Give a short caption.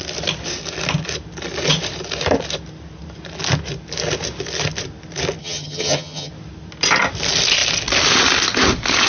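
Soft pudding slime being pressed and kneaded by hand, with a fast, uneven run of sharp pops and clicks as trapped air bursts.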